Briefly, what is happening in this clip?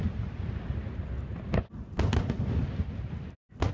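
Fireworks display: aerial shells launching and bursting in quick succession, many sharp bangs over a continuous low rumble. The sound breaks off briefly several times.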